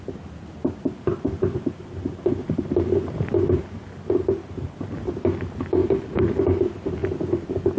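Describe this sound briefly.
A small screwdriver and an aluminium heatsink block being handled.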